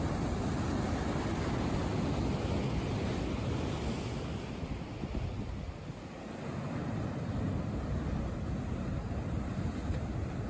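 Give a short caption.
Ocean surf breaking and washing in.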